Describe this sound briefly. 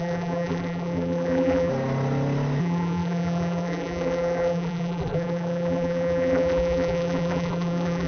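Dodge Neon race car's four-cylinder engine from inside the cabin, pulling hard through the gears. Its pitch climbs, drops at each upshift.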